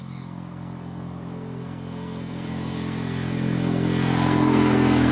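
A motor engine running steadily, growing louder to a peak about four and a half seconds in and starting to fade at the end, like a vehicle passing by.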